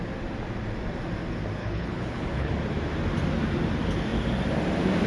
Limoges, Place Denis-Dussoubs, Talons aiguille
Dimanche matin dans la circulation...